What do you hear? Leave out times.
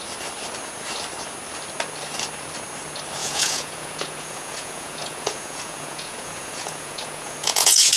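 Scissors cutting polystyrene foam plate.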